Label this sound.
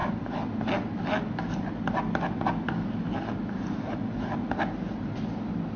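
spoon stirring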